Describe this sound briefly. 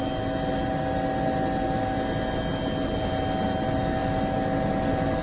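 DJI Phantom quadcopter's motors and propellers humming steadily, picked up by the camera on board.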